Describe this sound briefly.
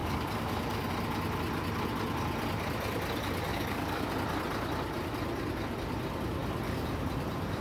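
Diesel engine of a 340 hp JAC tractor-trailer running steadily.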